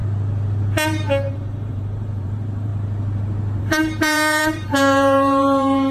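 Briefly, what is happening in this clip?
Class 43 HST two-tone horn sounded repeatedly: three long blasts on the lower note, with short blips of the higher note between them.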